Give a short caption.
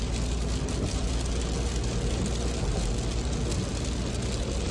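Steady road noise inside a car's cabin at highway speed on a wet road, mostly a low rumble of tyres and engine, with rain on the car.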